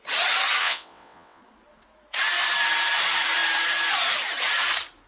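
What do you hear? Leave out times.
Electric drill boring two holes into a wooden board with a twist bit.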